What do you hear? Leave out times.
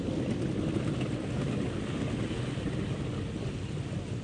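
Inboard MerCruiser 7.4 V8 of a Sea Ray Sundancer cruiser running steadily under way, a low even drone mixed with water wash and wind.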